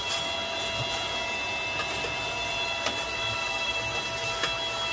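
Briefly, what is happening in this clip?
Kaleido M10 Sniper Pro electric coffee roaster running its cooling fan with a steady, several-toned whine and a low hum, with light scattered clicks. It is cooling a freshly dropped sample roast.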